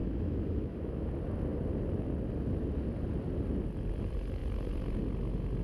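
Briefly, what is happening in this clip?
Paramotor engine and propeller running steadily in flight, loud and close, with wind noise on the microphone.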